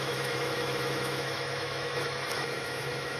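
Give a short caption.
AL-1324 centre lathe running steadily under power, its gearing giving a steady whine while it turns a round workpiece.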